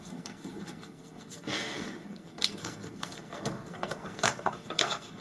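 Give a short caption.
Origami paper being folded and creased by hand on a wooden desk: faint, irregular rustles and crinkles with small sharp clicks as the folds are pressed down.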